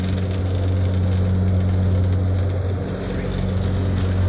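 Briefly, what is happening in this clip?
Airliner's engines running with a steady low hum, heard from inside the passenger cabin while the plane taxis.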